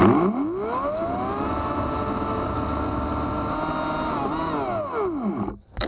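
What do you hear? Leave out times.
Ego Power+ CS1800 battery-powered chainsaw running at full speed, its chain cutting into wood with a steady high whine.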